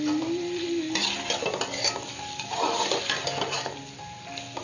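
A perforated steel spoon stirring and scraping chicken, green peppers and onion around a stainless steel pot in a repeated, uneven rhythm. The thick tomato masala sizzles underneath.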